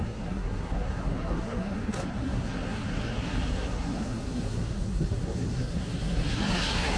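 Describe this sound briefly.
A car driving past close by on a wet street, its tyres hissing on the wet road.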